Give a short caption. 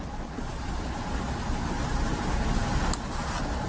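Steady low background rumble, with a few sharp clicks.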